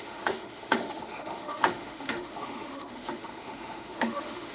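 Wooden spoon stirring peas and green beans through a tomato-onion sauce in a frying pan: soft scraping with about half a dozen light, irregular taps of the spoon against the pan.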